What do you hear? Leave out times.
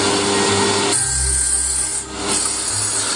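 Woodworking tenoning machine running.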